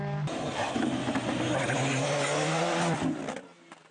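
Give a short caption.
Rally car engine revving hard, its pitch rising and falling through gear changes.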